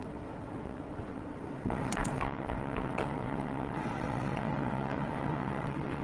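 A steady mechanical hum that gets louder about two seconds in, with a quick series of sharp clinks and taps just after.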